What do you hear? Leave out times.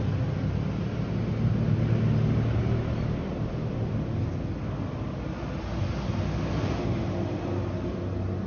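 A motor vehicle engine running continuously.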